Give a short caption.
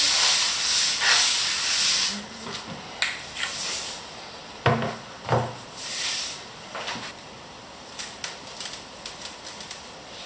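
Hands handling a round copper tray.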